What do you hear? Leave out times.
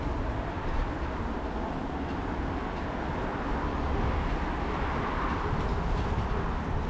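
Bicycle ride on damp tarmac: steady low wind rumble on the handlebar camera and tyre hiss, swelling and easing as the ride goes on, with a few sharp knocks.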